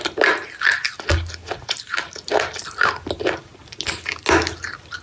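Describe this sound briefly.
A person biting and chewing a soft brown block of food: a steady, irregular run of short mouth clicks and smacks.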